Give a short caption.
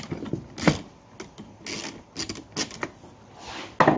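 Socket wrench on an extension bar undoing bolts and the plastic gear-selector housing being handled: irregular metal clicks and knocks.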